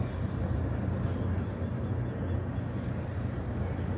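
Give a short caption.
Early-morning city ambience: a steady low hum of distant traffic, with many small birds chirping in short, scattered calls over it.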